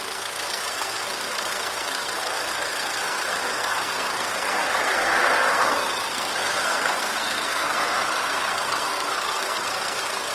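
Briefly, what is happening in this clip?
Roadside traffic: a steady engine hum.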